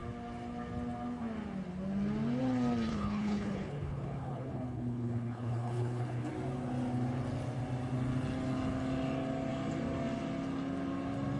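Citroën 3CV race car engines running. One note swoops down, then up and down again, about one and a half to three and a half seconds in, and after that a steady note climbs slowly.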